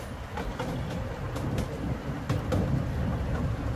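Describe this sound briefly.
Miniature ride-on train rolling along its track: a steady low rumble with irregular clicks as the wheels run over the rail joints.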